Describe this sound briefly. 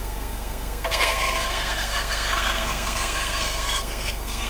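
A small hand spreader scraping across a wooden board through wet tabletop epoxy, spreading the coat out to the edges.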